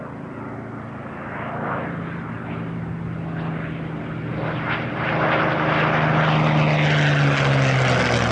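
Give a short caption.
Supermarine Spitfire's Rolls-Royce Merlin V12 engine on a close pass, growing steadily louder as it approaches.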